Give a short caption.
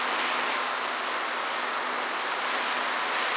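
Drone's motors and propellers running in flight, heard from the drone itself: a steady whir with a rushing hiss and a faint constant hum.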